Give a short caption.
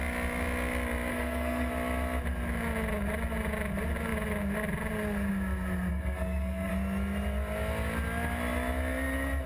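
Chevron B16 race car's engine at racing speed, heard from inside the cockpit: the note climbs steadily under acceleration, jumps down at gear changes and sags when braking for corners, over a steady rumble.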